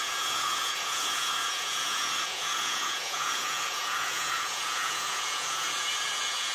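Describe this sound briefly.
Maktec circular saw running free without cutting.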